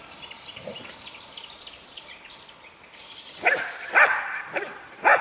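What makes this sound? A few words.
dog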